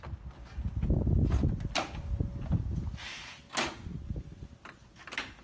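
Front grille of a 2016 Jeep Wrangler JKU being pulled off by hand: dull knocks and rubbing, with a few sharp snaps as its bottom retaining clips pull loose.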